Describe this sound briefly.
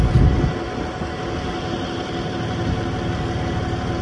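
Tow truck's diesel engine idling steadily.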